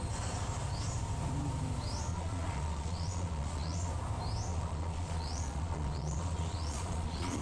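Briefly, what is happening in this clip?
Gas stove burner running low under a covered pan: a steady low hum.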